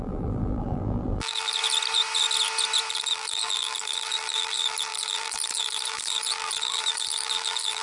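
A woman's recorded voice played fast-forward, sped up into rapid high squeaky chatter over a steady whine. It starts abruptly about a second in, after a low rumble inside a parked car.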